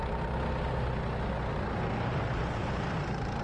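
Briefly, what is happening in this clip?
Go-kart's small engine running under throttle, heard onboard, its pitch rising and falling as it speeds up and slows.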